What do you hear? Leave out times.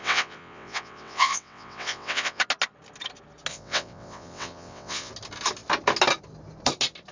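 Irregular sharp knocks and wooden clatter as pallet timber is struck and pried apart with a hammer.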